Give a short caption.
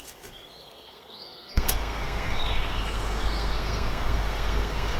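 Outdoor ambience with small birds chirping.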